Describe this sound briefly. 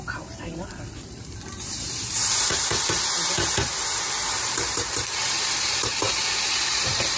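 Washed, drained raw rice stir-fried in hot oil with ginger and garlic in a stainless steel pan.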